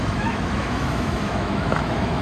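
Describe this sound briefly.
The 3.7-litre V6 of a Ford Taurus Police Interceptor idling, a steady low hum.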